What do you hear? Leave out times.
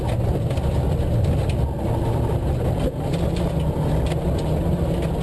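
A Nissan Micra K11 rally car's four-cylinder petrol engine pulling hard at high revs, heard from inside the cabin, rising and falling with the throttle and stepping in pitch at several gear changes. Gravel noise from the tyres and occasional stones clicking against the car run underneath.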